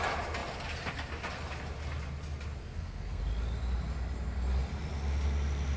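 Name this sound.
demolition machinery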